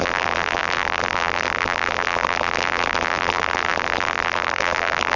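Large audience applauding steadily, greeting a performer who has just been introduced.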